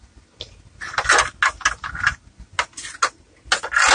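A run of short, irregular clicks and rustles from things being handled at close range, starting about a second in after a near-silent moment.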